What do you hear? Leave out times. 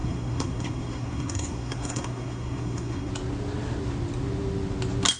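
Metal tweezers picking and scraping at small parts inside a stripped-down Kodak Retina Reflex IV camera body: a few faint, light clicks.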